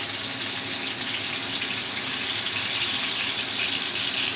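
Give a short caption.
Lote (Bombay duck) fish chops shallow-frying in hot oil in a nonstick pan, a steady sizzle.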